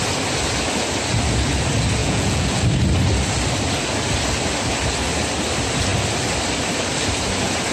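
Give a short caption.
Heavy rain pouring down, heard from under a covered porch, a steady hiss.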